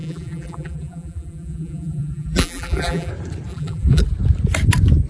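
A single sharp airgun shot about two seconds in, followed near the end by several lighter clicks and knocks.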